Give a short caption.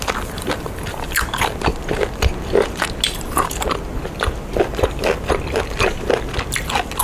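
A person eating seafood close to the microphone: wet chewing and biting with a constant run of sharp clicks and crunches.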